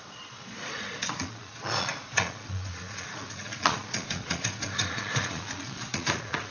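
Irregular small clicks and taps of plastic and metal as hands work the roller and its screw on the lower edge of a shower-cabin sliding door panel, with a low hum underneath.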